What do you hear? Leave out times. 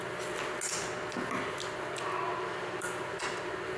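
A few light clicks and taps of a metal spoon against an open tin can as it scoops out the thick contents.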